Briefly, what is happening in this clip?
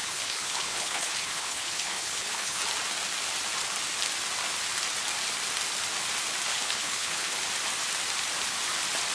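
Steady rain falling on a small garden pond, countless drops hitting the water surface in an even, unbroken wash of fine ticks.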